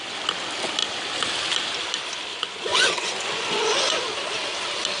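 Electric motor whine of radio-controlled scale rock crawlers, wavering up and down with the throttle and rising sharply about three seconds in, with sharp ticks every half second or so, over a steady hiss of running water.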